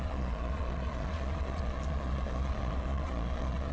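GE WDG-4G diesel-electric locomotive's 12-cylinder GEVO engine running close by, with a deep rumble and a steady whine over it that drops away near the end.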